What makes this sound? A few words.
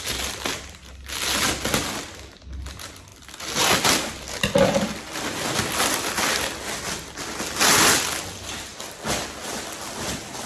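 plastic bag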